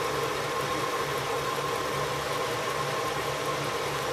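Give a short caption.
1985 Oldsmobile 5.0-litre V8 idling steadily with no belt squeal, running with the power steering belt removed so only the alternator belt is driven.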